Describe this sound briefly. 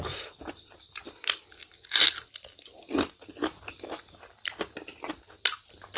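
A person chewing a mouthful of mutton innards curry and white rice close to the microphone.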